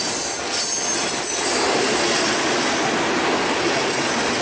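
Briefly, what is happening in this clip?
Norfolk Southern freight train led by a GE D9-40C diesel locomotive sounding its multi-chime air horn in two blasts.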